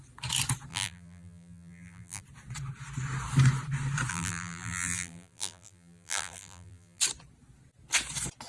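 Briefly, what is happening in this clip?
Scissors snipping through paper, and paper rustling and scraping as cut-outs are handled and laid on a journal page, in short bursts with pauses between.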